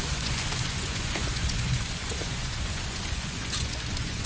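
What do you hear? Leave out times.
Torrential rain falling steadily, an even hiss over a deep low rumble.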